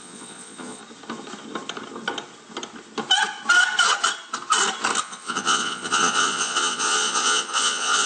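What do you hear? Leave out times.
Threaded rod of a snowmobile clutch spring compressor tool being spun by hand, a fast, continuous metallic clicking and rattling of the threads.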